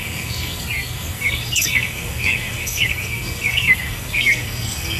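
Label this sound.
birds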